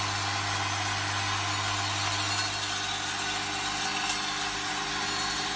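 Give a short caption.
Automatic bolt-and-washer assembly machine running, with M8x40 bolts rattling and clattering continuously in its vibratory bowl feeder and feed tracks over a steady low hum.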